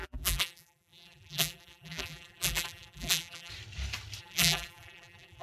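A whole chitol fish being sliced on a boti, the upright floor blade: about six separate short wet crunches and scrapes as the fish is pushed through the blade.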